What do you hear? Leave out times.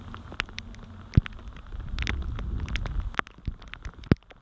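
Heavy rain, with irregular sharp taps of raindrops striking close to the microphone.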